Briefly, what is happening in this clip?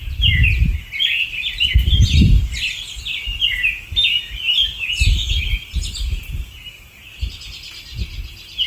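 Many birds chirping and twittering in a dense, unbroken chorus.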